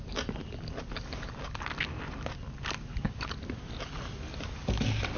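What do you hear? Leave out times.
Close-miked biting and chewing of a Chick-fil-A fried chicken sandwich: crisp crunches and mouth sounds.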